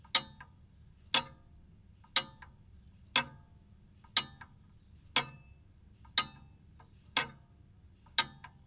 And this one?
Sound effects > Objects / House appliances
Wall clock tick from an old pendulum clock. The clock was made from scavenged parts by a Northumbrian miner and is known as a "wagadawa" (wag on the wall). Recorded using a Zoom H5 Studio and FEL Clippy XLR microphone.